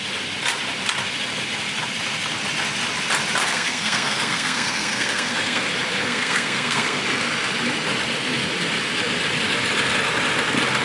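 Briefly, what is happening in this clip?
Several battery-powered Plarail toy Shinkansen trains running together on plastic track: a steady whirr of their small motors and the rattle of their wheels on the track, with occasional sharp clicks.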